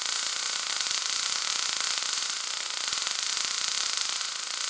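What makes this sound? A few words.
welding arc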